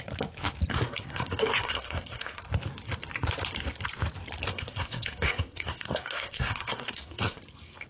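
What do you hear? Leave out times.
Close-miked ASMR eating of oysters.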